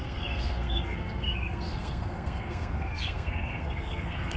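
Outdoor background noise: small birds chirping in short, quick repeated notes, busiest from about three seconds in, over a steady low rumble.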